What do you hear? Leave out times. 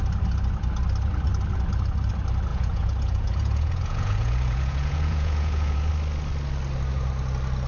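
Single-engine light airplane's piston engine idling while it taxis, heard from inside the cabin.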